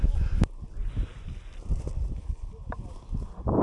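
Wind buffeting the microphone and rustling movement through wet heather. The heavy low rumble eases off after a sharp click in the first second. A short laugh comes about two seconds in, and the rustling surges near the end.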